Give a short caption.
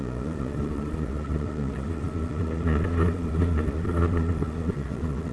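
Turboprop airliner cabin noise beside the propeller.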